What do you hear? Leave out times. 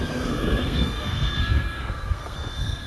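Electric RC warbird's brushless motor and three-blade propeller whining.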